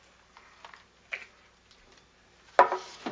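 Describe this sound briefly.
Breakfast-table sounds: spoons, cups and glasses clicking and clinking against dishes and the table, liquid being poured, and newspaper pages rustling.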